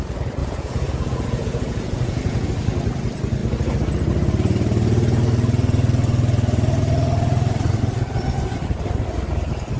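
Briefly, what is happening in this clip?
Motorcycle engine running under way, its rumble swelling and easing as the bike moves along.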